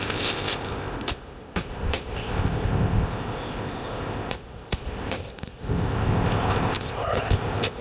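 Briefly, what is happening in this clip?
Claw hammer driving roofing nails through asphalt shingles: sharp strikes in small irregular groups.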